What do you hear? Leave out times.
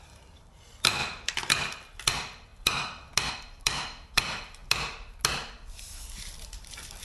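Hand hammer and chisel chopping old bricks and mortar out.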